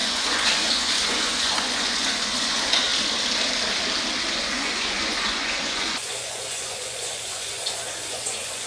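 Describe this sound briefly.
Water trickling and dripping with a steady hiss inside a stone well.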